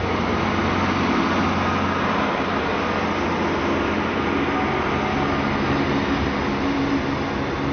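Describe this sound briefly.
Diesel multiple unit trains, class 153 among them, with their engines running at the platform: a steady low drone.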